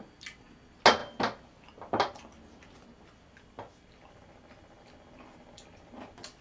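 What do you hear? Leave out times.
Wooden chopsticks clinking and tapping against a small ceramic lid and dish.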